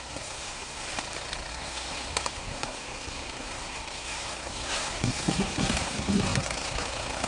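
Jeep Wrangler Rubicon JL's 2.2-litre diesel engine running at low revs as the lifted Jeep crawls over rough ground, with scattered clicks, getting louder for a couple of seconds past the middle.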